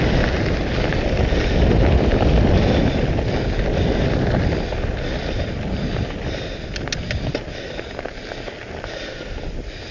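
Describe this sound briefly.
Wind rushing over an action camera's microphone on a moving Mondraker Panzer fat bike, mixed with the low rumble of its fat tyres rolling over stony ground and gravel.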